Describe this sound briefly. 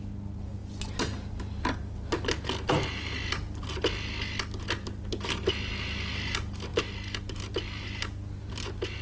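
Rotary-dial desk telephone being dialled.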